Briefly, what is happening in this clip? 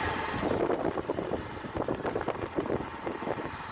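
Motorbike running along a road.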